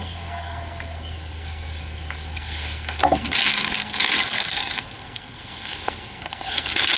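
Small clear plastic bag crinkling and rustling in two spells while an RJ45 plug is taken out of it, after a single sharp click about three seconds in.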